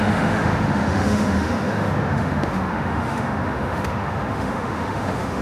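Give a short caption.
Town street traffic noise: a vehicle passing.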